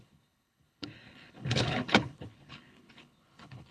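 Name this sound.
rustling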